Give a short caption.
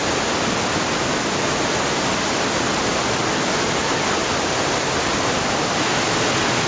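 Trümmelbach Falls: glacier meltwater rushing down a narrow rock gorge, a steady, unbroken noise of falling water.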